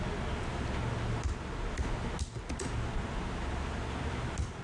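Slow, scattered typing on a computer keyboard: about six separate keystrokes, unevenly spaced, over a steady low hum.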